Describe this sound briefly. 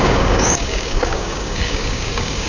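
Wind rushing over an action camera's microphone and bicycle tyres rolling on asphalt while riding, with a few short high chirps.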